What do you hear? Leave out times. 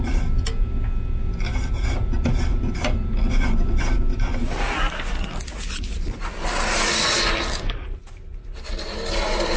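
Scattered light clicks and handling knocks.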